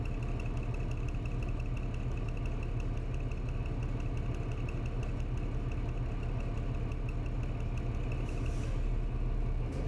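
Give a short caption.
Flyer D40-LF city bus engine idling steadily, heard from inside the cabin, with a steady high whine alongside.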